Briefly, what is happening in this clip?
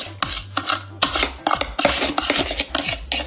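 Rustling and scraping of a package of shredded Monterey Jack cheese, shaken again and again as the cheese is tipped out into a slow cooker.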